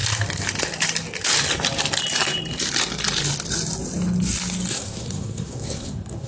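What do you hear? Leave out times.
Thin clear plastic bag crinkling as hands unwrap it and pull out small accessories.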